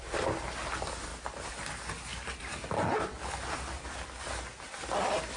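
Zipper on a Supreme Gore-Tex shell jacket's chest pocket being worked open and shut in three short rasps, the loudest about three seconds in.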